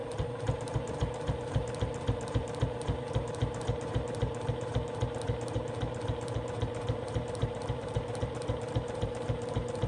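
Domestic sewing machine running at a steady speed, stitching binding through the layers of a quilted table runner: an even, rapid tick of the needle over a steady motor hum.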